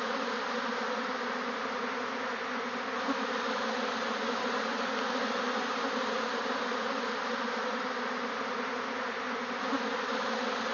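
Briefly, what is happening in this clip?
A swarm of honeybees buzzing steadily, a dense hum of many wings, as the swarm moves into a new wooden box hive. A few brief clicks stand out here and there.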